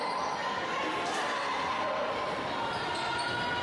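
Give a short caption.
Echoing gymnasium sound during a basketball game: players' and spectators' voices calling out, with a few sharp thuds of a basketball hitting the hardwood floor.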